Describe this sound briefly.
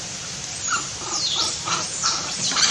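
Animal calls.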